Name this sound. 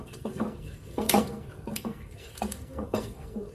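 dishes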